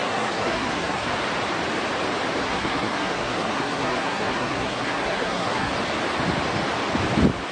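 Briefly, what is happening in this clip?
Steady, even rushing noise of outdoor ambience.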